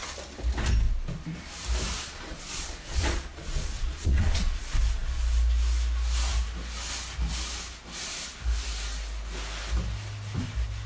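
Repeated rubbing strokes as white glaze is worked over a painted cutlery box, with a few dull knocks as the box is handled on the table.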